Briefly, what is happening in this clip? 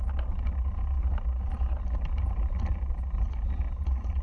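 Heavy wind rumble on the action camera's microphone during a fast mountain-bike descent of a dirt trail. The bike's frame and parts rattle.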